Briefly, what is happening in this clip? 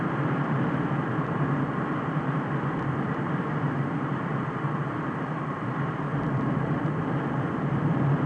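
Steady road and engine noise of a car driving at speed, heard from inside the cabin, with a low hum.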